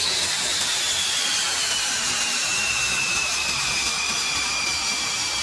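MiG-29K fighter's twin jet engines running loud, a rushing noise under a high whine that falls steadily in pitch as the engines throttle back after an arrested landing.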